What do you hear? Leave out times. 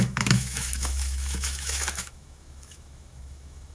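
Plastic coin blister cards crinkling and rustling as gloved hands handle them.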